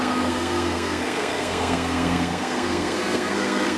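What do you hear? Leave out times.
Hoover Turbopower 2 upright vacuum cleaner running in low power over sawdust on carpet.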